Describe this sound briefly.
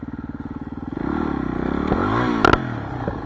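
Dirt bike engine idling steadily.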